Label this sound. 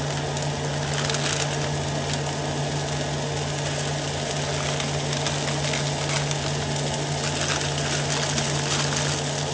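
appliance hum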